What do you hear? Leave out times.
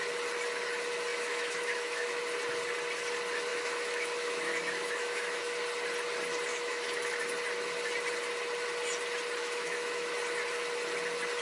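Steady machine hum from a running motor, with one constant mid-pitched tone.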